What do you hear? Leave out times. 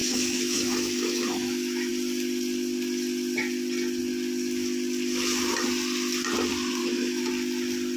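Cut okra and chicken frying in oil in an aluminium pot, sizzling steadily while a steel ladle stirs and scrapes through them, over a steady low hum.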